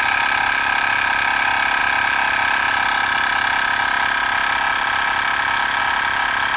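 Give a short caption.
Handpresso Auto Capsule portable espresso machine's pump running steadily with a high, even hum, keeping up the pressure while it extracts an espresso shot from a Nespresso capsule.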